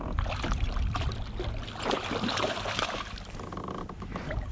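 A hooked largemouth bass thrashing and splashing at the water's surface beside a kayak as it is landed, loudest about halfway through. A steady low wind rumble runs underneath.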